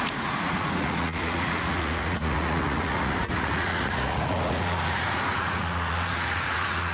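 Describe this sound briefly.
Jet airliner on low approach, its engines a loud steady rushing noise over a low hum.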